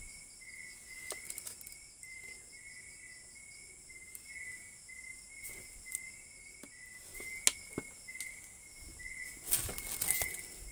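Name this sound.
cricket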